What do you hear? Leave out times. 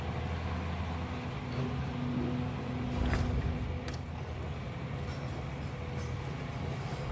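Heavy diesel demolition machinery running steadily, with several short crashes and scrapes of debris.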